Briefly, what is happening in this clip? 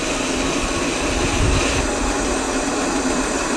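Steady rush of wind buffeting the microphone of a camera carried on a moving bicycle.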